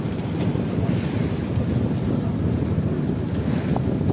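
Steady low rumble aboard a bamboo-outrigger fishing boat at sea: wind on the microphone over the boat's running engine.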